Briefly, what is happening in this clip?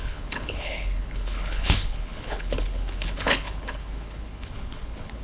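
Scattered clicks and knocks from hands handling and fitting parts inside a 3D printer's aluminium-extrusion frame, over a steady low hum.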